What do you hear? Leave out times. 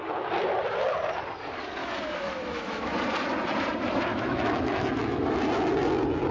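Jet noise from a USAF F-35A Lightning II's single Pratt & Whitney F135 turbofan during a demonstration flight.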